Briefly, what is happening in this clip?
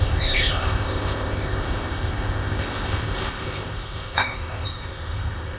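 Glass cachaça bottles clinking against each other as they are handled on wooden shelves.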